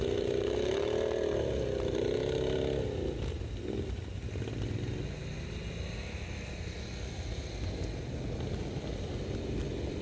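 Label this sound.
ATV engine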